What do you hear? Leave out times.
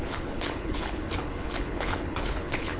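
A deck of oracle cards being shuffled by hand.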